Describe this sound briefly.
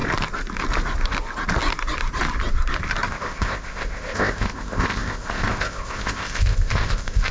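A dog panting steadily, with footsteps crunching on the loose, freshly dug dirt of the trail.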